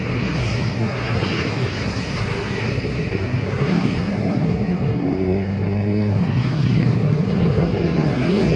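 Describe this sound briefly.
Road traffic with motor vehicles passing one after another, their engine pitch rising and falling as each goes by.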